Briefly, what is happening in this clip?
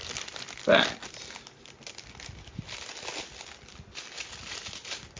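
Small clear plastic zip-lock bags of diamond-painting drills crinkling and crackling irregularly as they are handled and sorted by hand.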